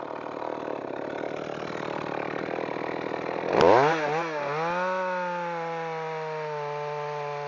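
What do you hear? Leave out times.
Partner 540 two-stroke chainsaw cutting birch logs, its engine pitch wavering up and down as the chain bites into the wood.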